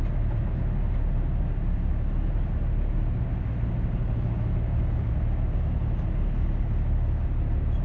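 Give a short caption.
Cummins ISX diesel of a Kenworth W900L semi running as the truck creeps along at low speed, heard from inside the cab as a steady low drone.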